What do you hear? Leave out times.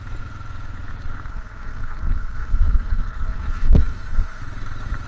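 Small Honda ATV running at low speed while towing, under a steady low rumble of rolling over a gravel track.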